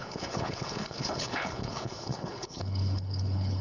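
A run of irregular light knocks and clicks as string and other items are handled in the tray of a metal wheelbarrow. About three-quarters of the way through, this gives way to a steady chirring of insects over a low steady hum.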